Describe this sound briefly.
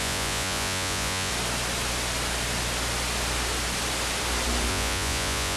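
Steady, loud hiss like radio static, even across the whole range.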